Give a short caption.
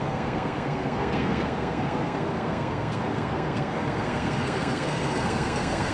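Steady rumbling air noise of an indoor range.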